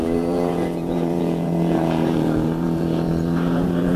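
QAV250 mini quadcopter's brushless motors and props spinning at idle while it sits on the ground, a steady drone that rises slightly in pitch at the very start and then holds.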